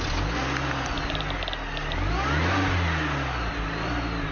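Car engine revving, its pitch rising and falling several times, with a faint high whine above it.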